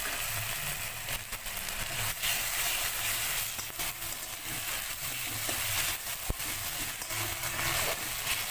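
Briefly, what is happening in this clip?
Onion, tomato and ginger–green chilli paste sizzling steadily in hot oil in a metal kadai. A metal spatula stirs and scrapes through it, with frequent short scraping clicks against the pan.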